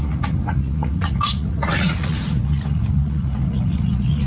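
Dog gagging and retching in a few short bursts after gulping water too fast, as if about to throw up.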